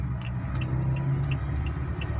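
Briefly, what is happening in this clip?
Car driving in traffic, heard from inside the cabin: a steady low engine and road rumble.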